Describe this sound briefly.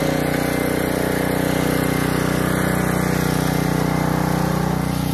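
An engine running steadily without a break.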